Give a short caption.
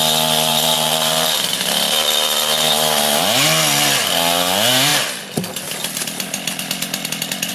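Two-stroke chainsaw engine driving a chainsaw winch, running at high revs as it pulls a log, its pitch sagging and recovering again and again under the load.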